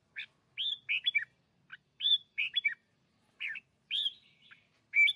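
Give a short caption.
Red-whiskered bulbul calling.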